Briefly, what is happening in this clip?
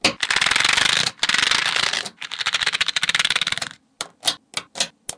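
Small magnetic balls clicking sharply together as sticks and blocks of balls are snapped into place, many clicks in quick succession.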